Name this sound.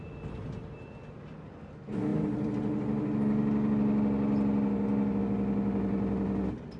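truck engine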